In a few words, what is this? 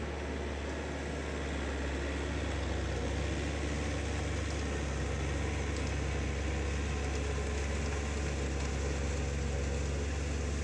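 tractor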